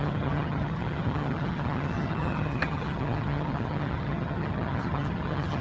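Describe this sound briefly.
Steady low rumble of distant city traffic.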